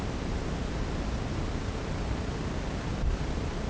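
Steady low background rumble and hiss, with no distinct sounds standing out.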